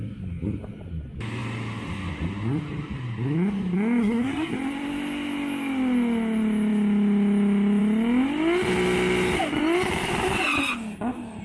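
Toyota Supra doing a burnout. The engine is blipped, then from about a second and a half in the tyres spin with a steady screech while the revs climb and are held high. The revs drop off about ten and a half seconds in.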